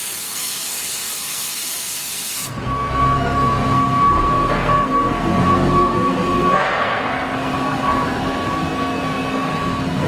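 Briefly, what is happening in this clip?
CNC lathe turning and grooving an aluminium part under coolant spray. A steady hiss of coolant opens and closes the sound; in between, the cutting noise comes in with a low rumble and a steady high whine.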